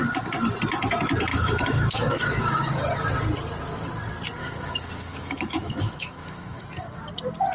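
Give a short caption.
Hand socket ratchet with a wooden handle clicking rapidly as it turns a nut.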